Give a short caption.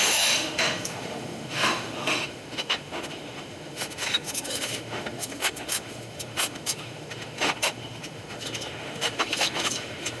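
Scattered small metal clicks and taps as a precision screwdriver works the screws on a computer CPU board and the board is handled on a wooden table.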